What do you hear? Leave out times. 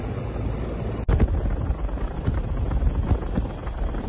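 Helicopter cabin noise: a steady rush of rotor and turbine engine sound.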